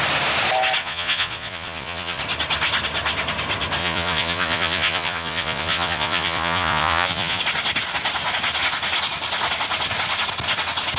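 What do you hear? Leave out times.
C38-class steam locomotive 3801 running at speed with its express passenger train, a steady rushing noise.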